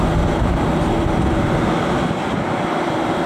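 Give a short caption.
Diesel engine of a railway track-maintenance motor car running steadily, a low rumble with a steady hum, heard from a distance.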